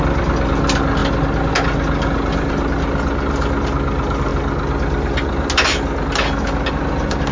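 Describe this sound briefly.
Fishing boat's engine running steadily, its hum shifting in pitch a couple of times, with a handful of sharp knocks and clanks from the deck gear.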